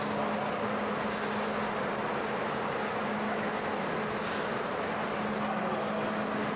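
Steady mechanical background noise with a constant low hum, unchanging throughout.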